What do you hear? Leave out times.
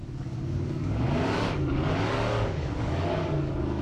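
Unlimited-class Formula Offroad buggy's engine revving hard under full load on a steep hill climb, the revs rising and falling over and over.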